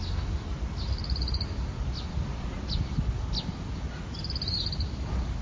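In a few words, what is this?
cat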